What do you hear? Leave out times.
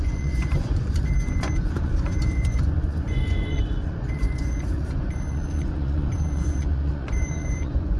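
Inside a small car moving slowly over a rough street: steady low engine and road rumble, with the left turn indicator ticking at a regular pace.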